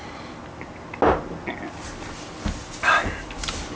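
A single sharp tap about a second in, over quiet room tone, with a faint short noise near the end.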